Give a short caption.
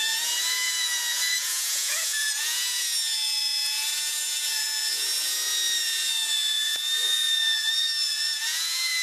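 Dongcheng electric plunge router running at high speed, a steady high whine that wavers slightly as the bit cuts along the edge of a pine door frame.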